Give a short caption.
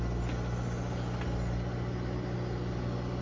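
Morooka MST600 crawler forwarder's diesel engine running steadily, with a hydraulic whine that comes and goes as the crane and grapple work.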